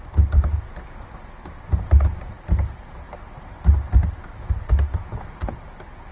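Typing on a computer keyboard: single keystrokes and short runs of keys, irregularly spaced, each a click with a dull thud.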